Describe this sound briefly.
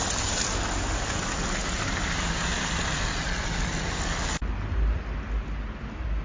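Traffic on a snow-covered street.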